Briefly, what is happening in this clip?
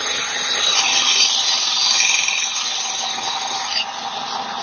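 Steel sword blade being abraded.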